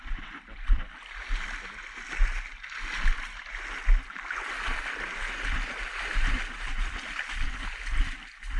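Footsteps wading through shallow water, splashing and sloshing, with irregular low thumps of the steps.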